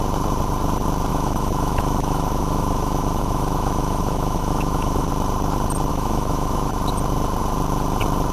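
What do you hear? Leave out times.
Steady, unchanging machine drone with a steady whine on top, from the running sewer-inspection CCTV equipment.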